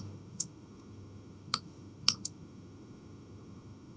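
Computer mouse clicking about six times against near silence: a quick double click at the start, single clicks about half a second and one and a half seconds in, and another quick pair a little past two seconds.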